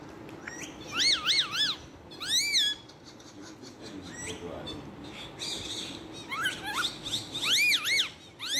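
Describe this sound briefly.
Ring-necked parakeet calling.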